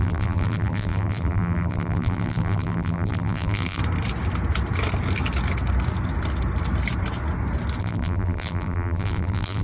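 Small items being handled and rummaged through inside a parked car: frequent small clicks and rattles over a steady low hum in the cabin.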